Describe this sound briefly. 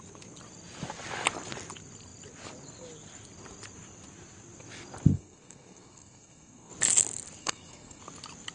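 Insects chirring.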